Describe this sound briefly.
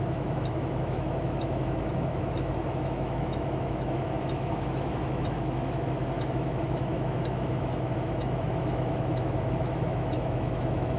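Diesel truck engine running steadily, heard from inside the cab while rolling slowly.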